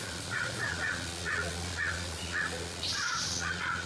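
Crows cawing over and over in short calls, about two or three a second. A brief high hiss comes about three seconds in.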